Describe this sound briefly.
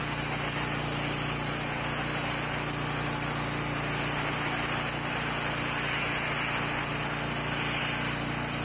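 Soda blaster running continuously: compressed air and sodium bicarbonate hissing out of the blast nozzle onto stone, over a steady low hum.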